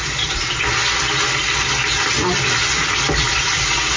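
Ground turkey sizzling steadily in olive oil in a frying pan, with a couple of light knocks as it is stirred with a wooden spoon.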